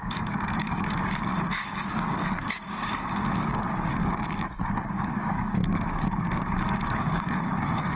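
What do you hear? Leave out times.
Steady rush of wind on a GoPro Hero2's microphone, mixed with the hiss of skis running fast over snow.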